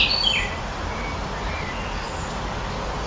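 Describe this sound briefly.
Small songbirds singing in rapid, high, twittering phrases in three bouts.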